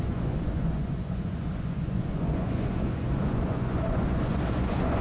Cafe Tissardmine, Tissardmine, Marokko - Desert Wind
A sand storm at Cafe Tissardmine, recorded with two AKG SE 300B placed by each window.
Tisserdmine, Morocco, 3 April 2019, 14:30